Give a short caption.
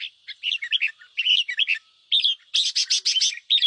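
Red-whiskered bulbul giving a long, rapid string of harsh, chattering 'ché' notes. These are the agitated, scolding calls bird-keepers play to rouse other bulbuls to fight and sing. A few brief crackling clicks cut in between the notes.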